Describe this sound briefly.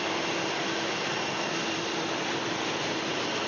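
Jet airliner engines running steadily.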